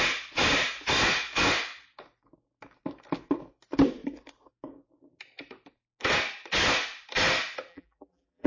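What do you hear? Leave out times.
Cordless DeWalt impact driver hammering screws tight into the wooden stool frame.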